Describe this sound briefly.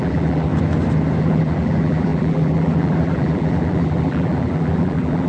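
Bulk carrier's diesel engine running as the ship passes close, a steady low drone with a constant hum over a noisy wash.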